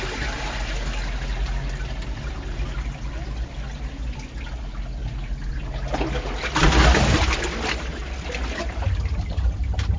Marina District, San Francisco, CA, USA - Kris Wave Organ 2
Wave Organ sounds recorded with a Zoom
13 October